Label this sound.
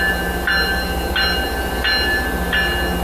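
train bell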